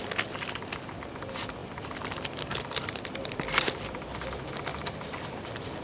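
A puppy digging in loose garden soil with its front paws: faint, quick, irregular scratches and ticks of claws and scattering earth, the loudest a little before the middle.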